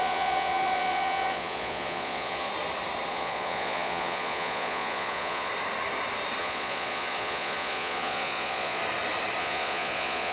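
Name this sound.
router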